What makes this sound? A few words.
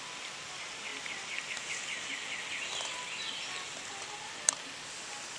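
birdsong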